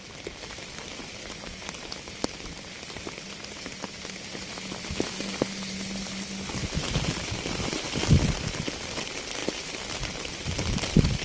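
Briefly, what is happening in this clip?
Steady rain falling, an even hiss with many scattered sharp drop clicks.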